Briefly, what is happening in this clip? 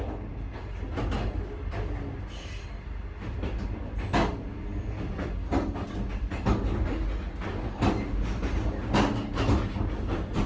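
Passenger train moving through a station yard, heard from inside the carriage: a steady low rumble with frequent, irregular wheel clacks over rail joints and switches.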